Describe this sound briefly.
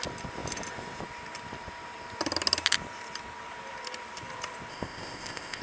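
Small metallic clicks and rattles of a hand tool worked against a brake caliper.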